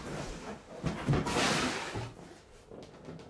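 Lid of a large cardboard box being lifted off: a knock about a second in, then a loud rustling slide of cardboard, then a few light taps.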